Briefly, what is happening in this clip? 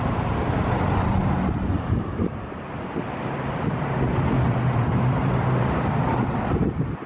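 Steady city street traffic.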